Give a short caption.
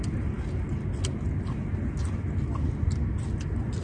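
Close-miked chewing and crunching of raw leafy greens and chicken offal, with many small crisp clicks, over a steady low rumble.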